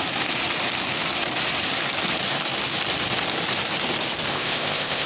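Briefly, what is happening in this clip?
Heavy hailstorm: hail and rain pelting a paved street and the walls around it in a dense, steady hiss that holds at one level throughout.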